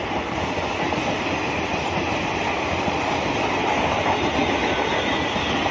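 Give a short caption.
Express passenger train, hauled by an electric locomotive, passing close at speed: a loud, steady rumble with wheels clattering over the rail joints.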